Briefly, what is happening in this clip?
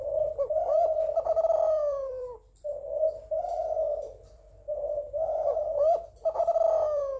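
Female Kelantan spotted dove cooing in four phrases separated by short pauses, each phrase ending in a note that slides down. It is a female's call used to get reluctant males to start calling.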